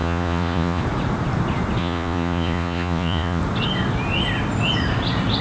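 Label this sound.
birds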